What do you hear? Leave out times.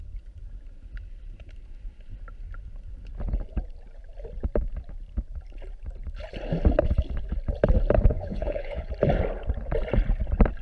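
Underwater camera audio while snorkeling: a muffled low rumble of moving water with scattered sharp clicks.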